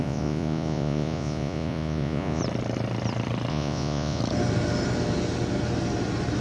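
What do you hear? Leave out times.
Hawker Hurricane's Rolls-Royce Merlin V12 engine running steadily at low taxiing power, with propeller drone and exhaust rumble.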